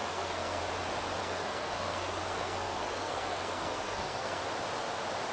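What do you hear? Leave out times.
River water pouring over a low mill dam, a steady, even rush.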